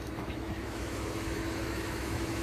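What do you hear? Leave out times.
A 1998 GMC pickup's engine cranking over on the starter with a steady whine, not catching. The crew put the no-start down to no spark.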